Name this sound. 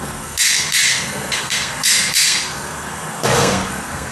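percussion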